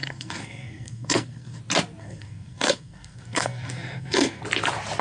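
A large batch of slime being poked and pressed with the fingers, giving a series of sharp pops, about one a second at first and coming faster near the end.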